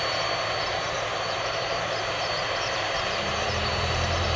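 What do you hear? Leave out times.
Boeing 767-300ER's General Electric CF6-80C2B6 turbofans running at low thrust on the ground, a steady high whine over the engine noise.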